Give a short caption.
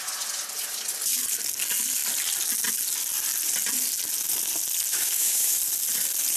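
Beaten eggs poured into hot oil in a large iron wok, sizzling from the moment they land and frying steadily.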